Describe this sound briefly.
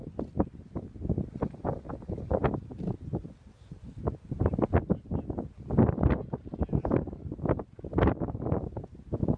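Strong wind buffeting the microphone in a blizzard.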